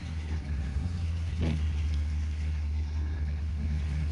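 Pickup truck engine idling steadily just after a start; the owner's mechanic takes the noise it is making for a cracked flex plate. A single sharp knock about one and a half seconds in.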